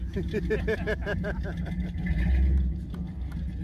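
Rambler American station wagon's engine running low as the car drives slowly past, its rumble rising briefly about halfway through.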